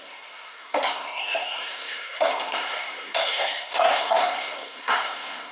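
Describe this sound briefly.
A steel spoon scraping and knocking against a stainless steel bowl as rice is tipped into a cast iron Dutch oven, with about ten sharp clinks, each ringing briefly, and rice spilling into the pot.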